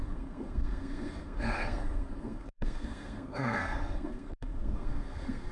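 A man breathing hard while pedalling an exercise bike: three heavy exhalations about two seconds apart, each with a short falling sigh.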